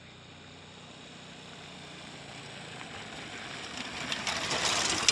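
Motorcycle engine approaching across a dirt field, growing steadily louder, then a skidding turn close by near the end, with a rush of tyre and spraying-dirt noise and crackles.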